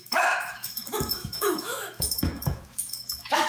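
Small puppy barking and yipping: one sharp bark about half a second in, a few soft thumps and short yelps, then a quick run of high yips near the end.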